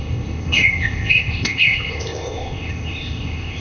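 Birds chirping in quick repeated calls over a steady low background hum, with one sharp click about one and a half seconds in.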